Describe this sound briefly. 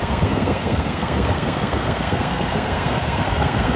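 A John Deere tractor of about 80 hp runs steadily, pulling a six-row no-till planter, with a thin steady high whine over the engine hum.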